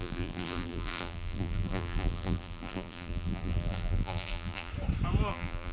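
Building-site noise: irregular knocks and clatter over a low rumble, with a voice heard briefly about five seconds in.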